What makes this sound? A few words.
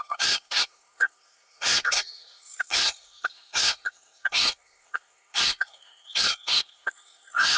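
animal calls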